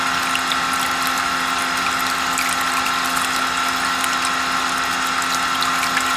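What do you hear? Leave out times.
A small electric motor running steadily at one constant pitch, with an even hum and faint scattered clicks.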